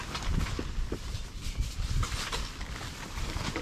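Gusty wind rumbling on the microphone, with the nylon fabric of an SUV tent rustling and crinkling in short bursts as it is worked over a vehicle's rear hatch.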